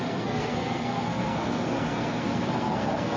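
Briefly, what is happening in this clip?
Hitachi IGBT VVVF inverter and traction motors of an 815 series electric train pulling away.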